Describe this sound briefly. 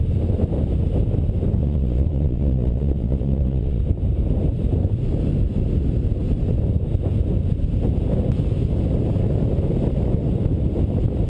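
Steady low rush of airflow buffeting the microphone of a camera mounted on a hang glider's wing in flight.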